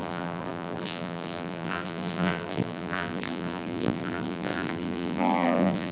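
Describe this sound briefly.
Two Shiba Inus, an adult and a puppy, play-fighting.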